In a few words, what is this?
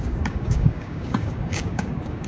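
tennis ball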